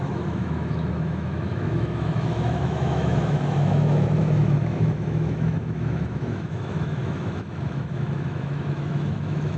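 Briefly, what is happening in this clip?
Steady driving noise of a car on the road, a rumble of tyres and engine.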